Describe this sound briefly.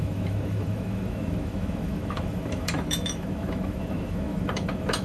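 Steel wire brush scrubbing scale off a red-hot, freshly twisted H13 steel punch blank held in a vise.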